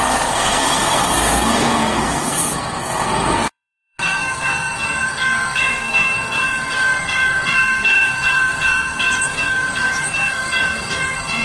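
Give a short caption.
GO Transit bi-level commuter train passing over a level crossing.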